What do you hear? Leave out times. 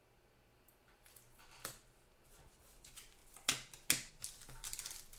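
Foil wrapper of a 2014 Certified Football trading-card pack being torn open and crinkled by hand.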